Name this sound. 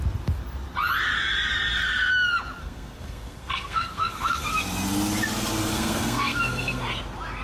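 car horn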